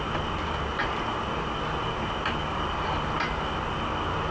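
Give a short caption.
Allen wrench working a bolt on a motorcycle's rear set and exhaust mount: about five sharp metal clicks at irregular intervals as the key is turned and refitted.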